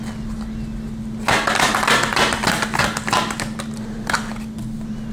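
A tarot card deck being shuffled by hand. A quick run of card clicks and slaps lasts about two seconds, then a couple of single taps follow.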